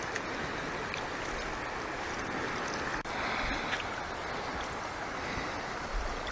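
Steady, faint rush of a wide, fast river flowing, with a few small clicks.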